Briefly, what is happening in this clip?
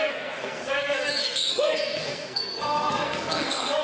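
Basketball bouncing on a wooden gym court, with sharp knocks throughout, among players' and spectators' voices calling out, all echoing in a large hall.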